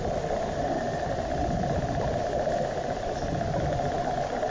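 Steady, muffled underwater noise heard through a camera's waterproof housing, a constant hiss with a low rumble.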